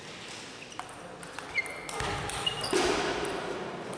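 Table tennis ball struck and bouncing a few times, sharp clicks with a brief ringing ping, then a louder stretch of mixed noise about halfway through.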